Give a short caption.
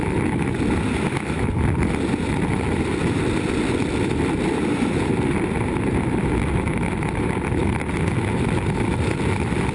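Freefall wind rushing over a helmet-mounted GoPro's microphone: a loud, steady buffeting of air.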